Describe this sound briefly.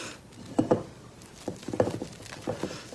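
Spatula folding a thick ice cream mixture in a stainless steel bowl, with irregular soft scrapes and knocks against the bowl.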